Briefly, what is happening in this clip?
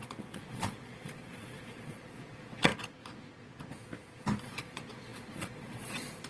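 Scattered light clicks and taps of gloved hands working plastic fittings at the fuel pump opening of a plastic fuel tank.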